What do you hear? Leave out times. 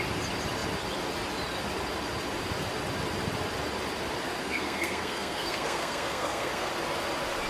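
Steady rushing outdoor background noise with a few faint bird chirps, a thin steady high tone, and one or two sharp clicks.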